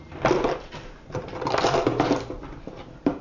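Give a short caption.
Small hard-plastic bin made to hang on a cabinet door, handled and knocked about: a string of irregular clunks and scrapes.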